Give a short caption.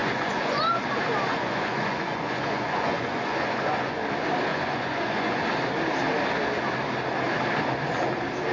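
Steady running noise of a moving passenger train, heard from inside the carriage.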